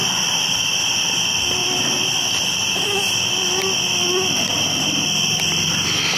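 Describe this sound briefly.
Night chorus of crickets: a steady, continuous high-pitched trilling at two pitches.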